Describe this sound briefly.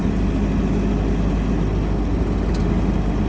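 Steady engine and road noise heard from inside a moving car in traffic, a low hum.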